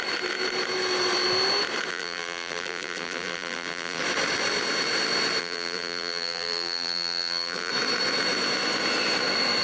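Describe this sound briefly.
Radio-controlled model wheel loader working in gravel: a steady high whine from its motors, with motor sounds that rise and fall in pitch several times as it drives and works its bucket.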